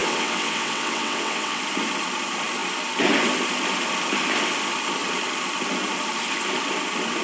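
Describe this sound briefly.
Steady hum of background room noise in a sports hall, with no ball being played.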